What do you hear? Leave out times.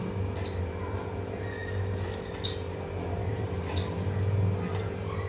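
Suran (elephant foot yam) being cut on a boti, an upright floor-mounted blade: soft scraping and small clicks as the pieces are pushed through the blade.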